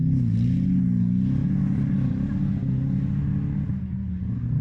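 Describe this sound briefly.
Several old racing cars' engines revving hard on a dirt track, their pitch rising and falling as they accelerate, lift off and pass, with a few short clatters in between.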